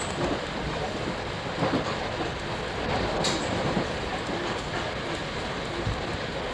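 Commuter train running at speed, heard from inside the passenger car: a steady rumble of wheels on the rails, with a few short knocks along the way.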